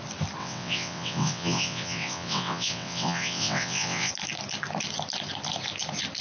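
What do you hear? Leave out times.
A white Pomeranian chewing dog-safe napa cabbage kimchi.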